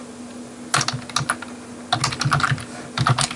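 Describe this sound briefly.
Typing on a computer keyboard: quick runs of keystrokes in several bursts with short pauses between.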